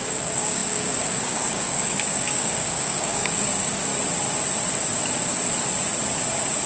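Steady, high-pitched buzzing drone of insects, crickets or cicadas, with a few faint ticks.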